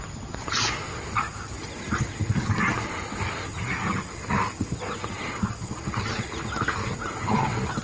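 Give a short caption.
A Rottweiler and a puppy play-fighting: short, irregular play growls and snarls.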